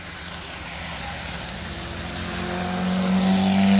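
Hill-climb race car approaching up the course and passing close, its engine note holding a steady pitch and growing steadily louder, loudest near the end as it goes by.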